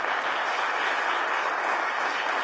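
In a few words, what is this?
audience applause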